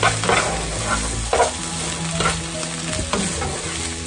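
Ground beef and stir-fry vegetables sizzling in a pan over medium-high heat while a wooden spoon stirs them. A few sharp scrapes and knocks of the spoon against the pan stand out, the loudest about one and a half seconds in and near the end.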